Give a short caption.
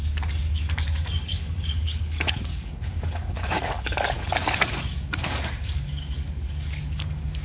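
Birds chirping on and off over a steady low rumble, with scattered sharp clicks as the plastic drone and its controller are handled.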